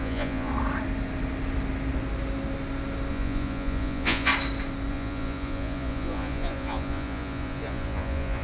Changhua Station - The square next to the station
The square next to the station, Taxi driver rest area, Garbage truck arrived, Zoom H4n+ Soundman OKM II